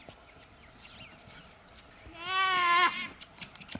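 A single animal call, held for under a second with a wavering pitch, a little past the middle. Faint hoof steps on dirt sound around it.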